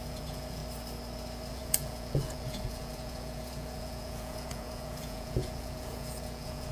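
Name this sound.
hammock clips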